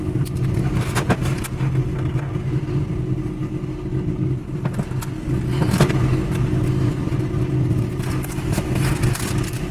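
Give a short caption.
A steady low mechanical hum throughout, with scattered clicks, taps and scrapes as a screwdriver, pliers and wires are handled against the sheet-metal housing of a ceiling light fixture.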